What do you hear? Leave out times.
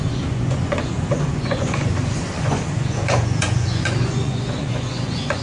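Irregular small clicks and ticks of plastic parts and wires being handled at a window-type aircon's terminal block.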